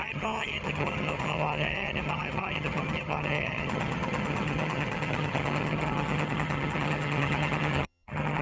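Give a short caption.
Motorboat engine running steadily while under way on the water, a continuous low drone.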